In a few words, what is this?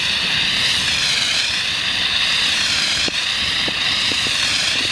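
foam nozzle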